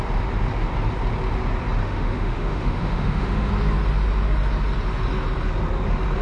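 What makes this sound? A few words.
bus engine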